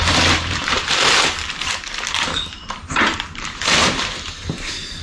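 Plastic bag crinkling and rustling as it is pulled off a cylinder head, with a few louder crackles.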